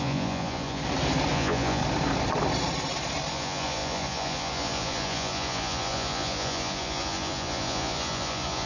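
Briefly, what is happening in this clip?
Homemade bandsaw mill running steadily as its band blade rips a long timber plank that is being pushed through by hand.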